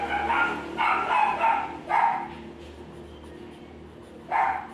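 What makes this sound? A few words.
dog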